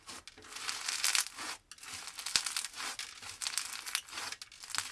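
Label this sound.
slime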